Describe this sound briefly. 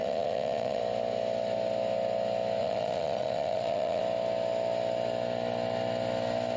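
Gas backpack leaf blowers running steadily at high throttle, a continuous engine drone that shifts slightly in pitch now and then as the operators work the leaves.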